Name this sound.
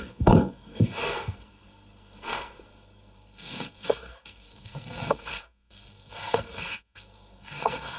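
knife cutting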